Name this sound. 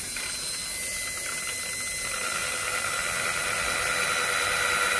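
polisher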